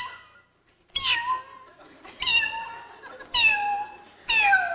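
A woman imitating a kitten calling for its mother: five high mewing cries, about one a second, each falling in pitch.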